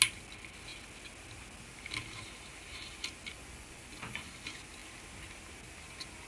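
Light, scattered clicks and taps of a hard-plastic water bottle and its handle strap being handled and fitted at the bottle's neck, with the sharpest click just after the start.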